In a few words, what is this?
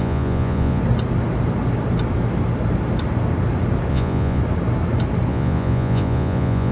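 clock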